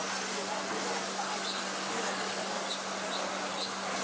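Radio-controlled 1/10-scale electric touring cars racing on an asphalt track. Their motors and tyres make a steady, even noise, with a low steady hum underneath.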